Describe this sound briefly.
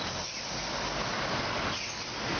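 Road traffic passing close by, a semi-trailer tanker truck and cars among it.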